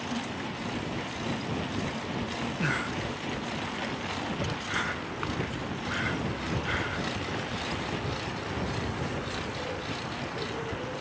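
Steady rush of wind over the microphone of a camera carried on a moving bicycle, riding along an asphalt road.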